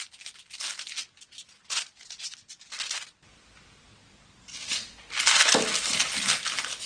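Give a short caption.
Tissue paper crinkling and rustling as small items are pushed into a gift box.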